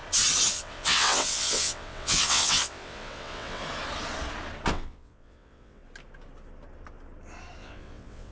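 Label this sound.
air blow gun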